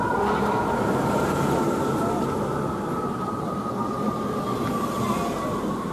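Fire engine's siren holding two steady tones that sink slowly in pitch as it winds down, over the low rumble of the truck's engine.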